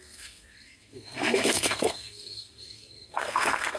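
Leafy branches rustling in two short bursts, about a second in and again near the end, as fruit is picked from dense bushes, with faint birdsong in the background.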